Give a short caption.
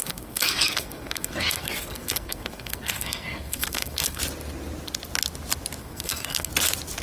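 Clear plastic wrapping crinkling and rustling as it is handled, with many small sharp clicks and taps throughout.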